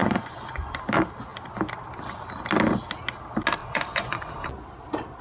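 Irregular clicks and knocks from small plastic Littlest Pet Shop figurines and the phone being handled, about eight or nine short taps spread over a few seconds.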